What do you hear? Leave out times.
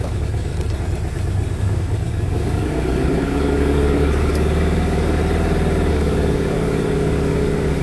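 Outboard motor of a passenger canoe running steadily, a low drone.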